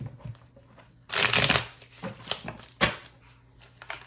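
A deck of tarot cards being shuffled by hand: a few soft flicks, a longer rustle of cards about one and a half seconds in, and a sharp click about three seconds in.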